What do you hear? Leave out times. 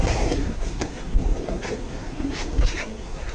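Pigeons cooing, a string of low, repeated coos.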